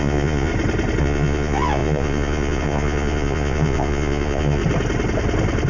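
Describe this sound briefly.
Boat engine idling steadily, with scattered light clicks and knocks over the hum.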